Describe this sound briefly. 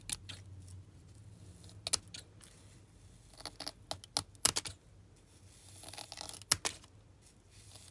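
Scissors snipping through soft squishy filling of paper clay and sand-like slime, with faint handling and crackling of the material.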